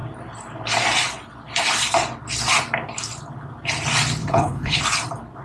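Thick noodle-and-besan pakora batter being mixed: wet squelching strokes, about one a second.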